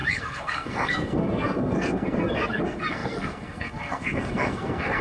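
Several dogs barking and yapping in quick, overlapping high-pitched calls, over a steady low background noise.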